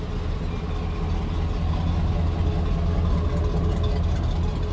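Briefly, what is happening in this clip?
2008 Chevrolet Silverado 2500HD work truck's engine idling steadily.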